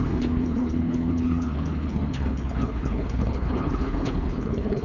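Motorcycle engines running through traffic, including a sport bike fitted with an SC short-can exhaust: a deep, drum-like drone with sharp pops and crackles a few times a second.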